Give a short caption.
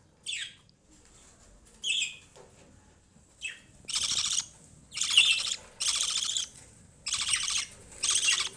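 Budgerigars calling: a couple of short chirps.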